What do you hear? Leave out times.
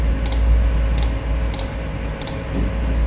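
About ten sharp, separate clicks at an uneven pace, from a computer being clicked to enter letters on an on-screen keypad, over a faint steady low hum.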